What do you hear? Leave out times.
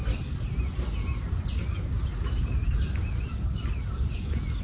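Birds chirping and calling again and again, short wavering chirps, over a steady low rumble.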